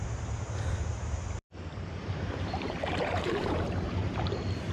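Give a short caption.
Shallow creek water flowing and rippling steadily, with a low rumble of wind on the microphone.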